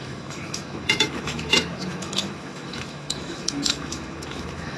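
Stainless-steel plates clinking and knocking as rice and curry are mixed by hand on them: about half a dozen short, sharp clinks, the loudest in the first two seconds.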